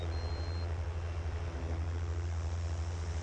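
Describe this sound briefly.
Multirotor drone's propellers buzzing steadily in flight: a low hum with a stack of higher tones.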